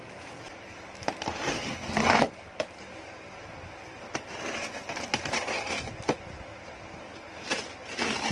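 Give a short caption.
A cardboard shipping box sealed with packing tape being handled and opened by hand: irregular scrapes, crackles and rustles of tape and cardboard.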